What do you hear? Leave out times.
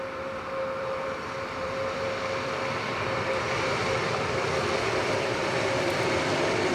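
Soviet-built WFL class 231 'Ludmilla' diesel locomotive with its 16-cylinder Kolomna engine, running light and approaching, its engine noise growing steadily louder.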